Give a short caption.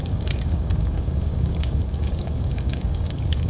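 Wood logs burning in a fireplace: a steady low rumble from the flames with irregular sharp crackles and pops, a few louder pops standing out.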